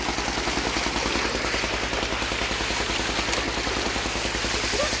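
Water gushing steadily from a pipe outlet into a tank, with an engine running evenly underneath in a fast, regular low chug.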